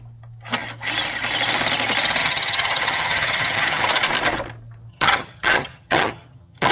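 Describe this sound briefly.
Power drill boring an anchor hole in the wall.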